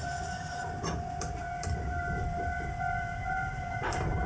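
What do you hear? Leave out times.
Iyo Railway streetcar running along street track, heard from the cab: a steady whine over a low rumble.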